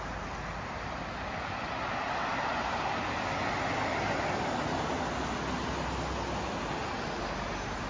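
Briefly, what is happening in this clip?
Road traffic passing.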